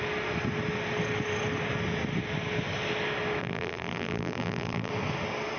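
Airbus A320neo's CFM LEAP-1A turbofan engines running at low taxi thrust: a steady rushing drone with a held whine.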